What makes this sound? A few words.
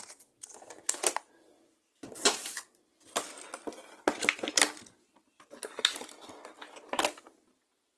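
plastic packaging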